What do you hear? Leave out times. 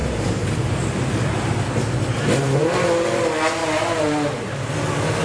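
Pagani Zonda R's Mercedes-AMG V12 running at idle.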